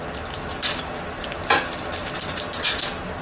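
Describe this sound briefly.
Kitchen knife cutting pickled meat on a glass cutting board.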